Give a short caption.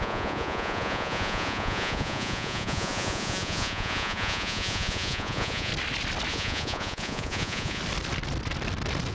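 Wind rushing and buffeting over an onboard camera's microphone at speed, a loud steady roar with road rumble underneath.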